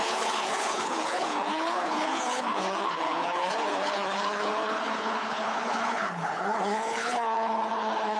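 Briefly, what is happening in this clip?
Drift cars sliding through a corner one after another. Each engine's note climbs and drops repeatedly as the throttle is worked, over continuous tyre screeching.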